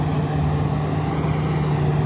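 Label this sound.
tractor engine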